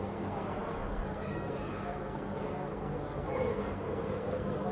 Leopld ha-Sheni St, Acre, Israel - Neigborhood in Acre
3 May 2018, 13:30